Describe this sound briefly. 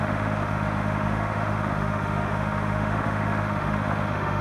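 Timberjack 225 log skidder's diesel engine idling steadily, its stuck throttle now freed.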